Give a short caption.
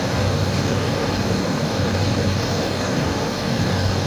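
Cessna 208 Caravan's PT6A turboprop engine and propeller running steadily at reduced power, with a constant rush of air, during the landing flare over the runway, heard from inside the cockpit.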